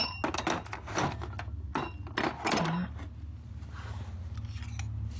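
Steel sockets and a ratchet handle from a Kingtony socket set clinking and knocking as they are set back into the case's moulded tray: a quick run of sharp metallic clinks, some ringing briefly, that stops about two and a half seconds in.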